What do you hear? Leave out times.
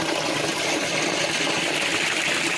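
Steady stream of water from a hose pouring and splashing onto the water surface of a plastic water tank as it is refilled with fresh water during a water change.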